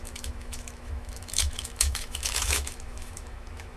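Baseball trading cards and their foil pack wrappers being handled: a run of light clicks, rustles and crinkles as the cards are squared up and lifted, busiest about one and a half to two and a half seconds in.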